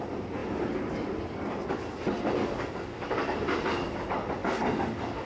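Running noise of a Sanyo Electric Railway 6000 series electric train heard inside the passenger car: a steady rumble of the train on the rails, with wheels clicking over rail joints a few times.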